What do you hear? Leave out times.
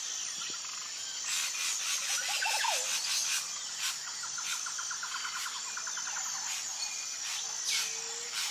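Tropical forest ambience: birds chirping and calling over a steady chorus of insects, with a regularly pulsing high insect note throughout and fast buzzing trills coming in now and then.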